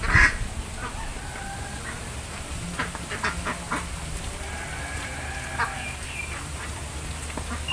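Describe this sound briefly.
A flock of domestic ducks quacking: many short calls overlapping through the whole stretch.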